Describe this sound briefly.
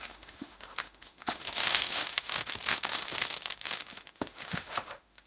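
Plastic courier mailer bag and black plastic wrapping being torn open by hand and cut with scissors: irregular crinkling and tearing of plastic film in bursts, with short pauses between them.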